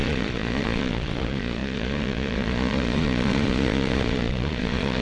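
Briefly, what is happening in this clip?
Vehicle engine running under way, heard from on board, its pitch rising and falling again and again as it speeds up and slows, over steady road and wind noise.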